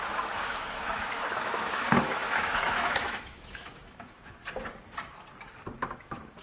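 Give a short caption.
Water running from a garden hose into a stainless steel sink and a plastic bucket as the bucket is rinsed, with a few knocks of the bucket against the sink.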